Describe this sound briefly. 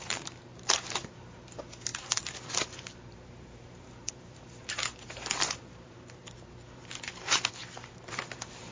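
Clear plastic sheet protectors in a ring binder crinkling and rustling as the album pages are handled and turned, in short irregular bursts with brief pauses.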